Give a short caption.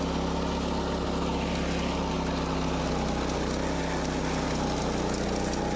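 Small gasoline engine of a walk-behind wing mower running steadily, its pitch dipping and rising slightly a few times.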